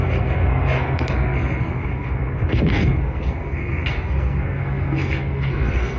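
Light rustles and knocks of a person moving close to the microphone, with one louder knock about two and a half seconds in, over a steady low hum.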